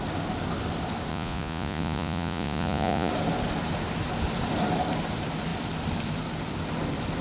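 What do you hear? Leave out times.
Fire hose stream spraying water onto a burned-out truck cab and car, a steady rushing hiss over the low hum of an engine running.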